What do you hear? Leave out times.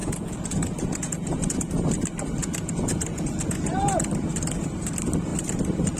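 Bull's hooves clattering on a paved road as an ox-racing cart is driven along at speed, over a steady low drone.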